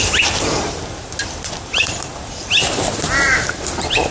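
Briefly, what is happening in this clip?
Sulphur-crested cockatoo cracking seed with its beak from a hand: a run of sharp clicks and crunches.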